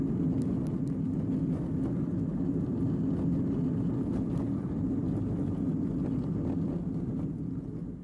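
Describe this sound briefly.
Car driving over cobblestone streets, heard from inside the cabin.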